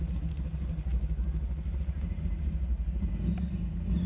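Formula Offroad hillclimb car's big naturally aspirated engine, about 850 hp with no nitrous, supercharger or turbo, pulling hard up a steep dirt slope. It is a loud, steady deep rumble, with the revs shifting up and down near the end.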